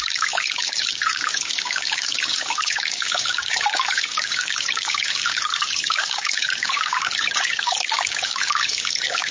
Soundscapes > Nature
Small snow melt rivulet entering beaver pond, Beaver Flats west of Bragg Creek, Alberta. April 4, 2025. 1200 MDT
Recorded April 4, 2025 1200 MDT at Beaver Flats Ponds west of Bragg Creek Alberta. Small snow melt trickle entering beaver pond. 15° C, sunny, low winds. Recorded with Rode NTG5 supercardoid shotgun microphone in Movo blimp on pole, deadcat wind protection. Mono. Low cut 100 Hz, normalization, content cuts, and fades in/out in Izotope RX10. Thankyou!
babbling, brook, creek, gurgle, trickle